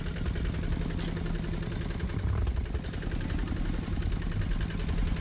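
Two-wheel walking tractor's single-cylinder diesel engine running steadily with a fast, even putter while towing a loaded trailer over a rough dirt track.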